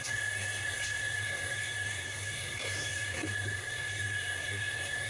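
Eggs and onions frying in oil in a steel kadai, a steady sizzling hiss, with a sharp metal clink about three seconds in as the stainless steel lid is set on the pan.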